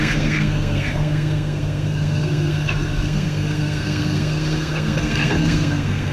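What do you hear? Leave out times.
Komatsu 350 excavator's diesel engine running steadily under working load, heard from inside the cab, with occasional clunks and scrapes as the bucket works the dirt pile.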